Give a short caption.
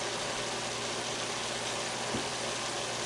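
Breaded chicken drumsticks frying in a skillet of hot oil: a steady sizzle and bubble, with a faint low hum underneath.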